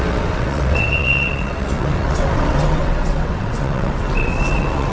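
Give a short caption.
Street traffic: engines of passing vehicles running over steady road noise.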